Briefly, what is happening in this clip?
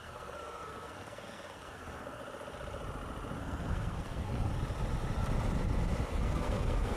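Honda Africa Twin CRF1000L's parallel-twin engine pulling away.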